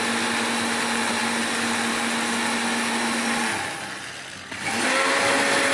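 Electric spice grinder running on dry whole spices, grinding them coarsely for pickle masala. It runs steadily for about four seconds and winds down, then gives a second, louder burst about four and a half seconds in that stops just before the end.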